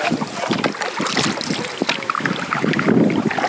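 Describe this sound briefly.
Canoe paddles dipping and pulling through calm river water in irregular strokes, with small splashes and drips, and some wind on the microphone.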